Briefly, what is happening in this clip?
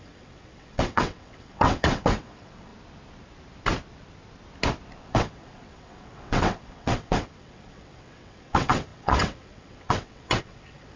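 Tennis ball being struck by rackets and bouncing on a hard court during a rally.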